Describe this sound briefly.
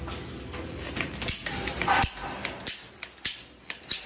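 Ratchet pipe cutter squeezed stroke by stroke through a white plastic pipe.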